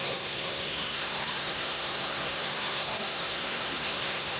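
Tap water spraying steadily from a sink's spray nozzle onto sea squirt pieces in a plastic basket, a steady hiss.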